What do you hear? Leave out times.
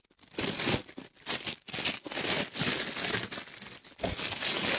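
Crisp, spice-crusted grilled fish being torn apart by hand in plastic gloves.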